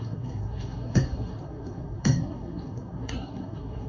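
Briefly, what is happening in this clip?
A fork twirling spaghetti on a plate: faint soft squishing with a few light clicks of the fork against the plate.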